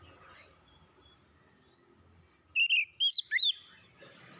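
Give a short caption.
Oriental magpie-robin singing.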